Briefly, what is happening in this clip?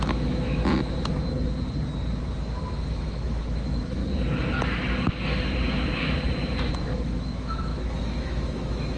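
Caltrain commuter train heard from inside the passenger car as it gets under way: a steady low rumble that grows gradually louder.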